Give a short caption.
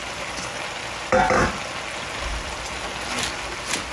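Chopped bok choy sizzling in a hot frying pan as it is stirred with a wooden spatula.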